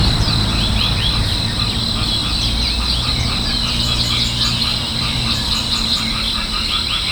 種瓜路4-2號, Puli Township - Early morning
Birdsong, Chicken sounds, Frogs chirping, Early morning
Puli Township, Nantou County, Taiwan, 11 June 2015